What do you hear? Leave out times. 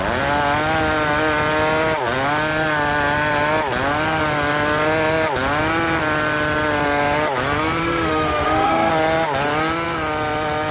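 Two-stroke petrol chainsaw running at full throttle, ripping a log lengthwise along the grain.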